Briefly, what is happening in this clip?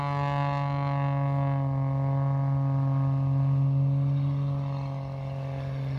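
Propeller-driven aerobatic plane's piston engine droning overhead.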